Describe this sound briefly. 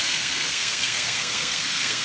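N-gauge model electric train running around a layout track: a steady whirring rolling hiss mixed with shop background noise.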